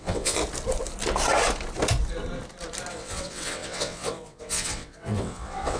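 Plastic shrink wrap crinkling and tearing as it is stripped off a sports-card hobby box, then foil card packs and cardboard rustling as the packs are lifted out. Irregular crackles throughout, the loudest about one and a half seconds in.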